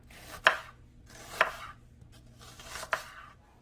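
Chef's knife slicing an onion thinly on a wooden cutting board: three sharp knocks of the blade on the board, about a second apart, each led in by a brief rasp as the blade goes through the onion.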